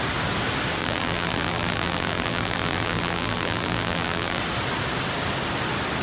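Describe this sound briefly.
Heavy downpour: a steady, even hiss of hard rain.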